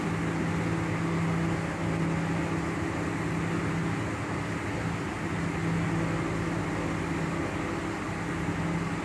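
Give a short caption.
Steady background hum with hiss: a few low steady tones under an even noise, unchanging throughout and with no speech.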